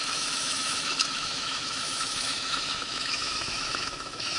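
Steady rush of river water around an inflatable boat with a faint steady hum, as a small hooked taimen thrashes and splashes at the surface beside it; a brief splash about a second in.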